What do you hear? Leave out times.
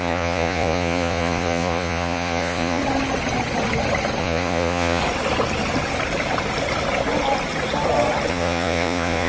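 A small woodland stream running steadily.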